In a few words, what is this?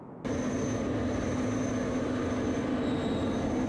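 jet aircraft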